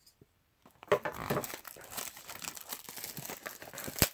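Plastic shrink-wrap being crinkled and torn off a sealed trading-card box: a run of crackles and small rips that starts about a second in.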